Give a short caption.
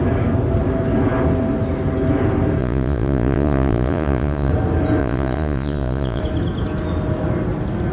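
Twin-engine jet airliner passing high overhead: a steady, distant low rumble of its engines.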